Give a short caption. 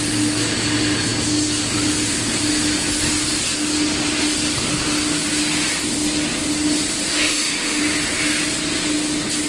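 Steady machinery hum: a constant mid-pitched drone over a lower one, with a higher hiss that swells and drops away in long stretches.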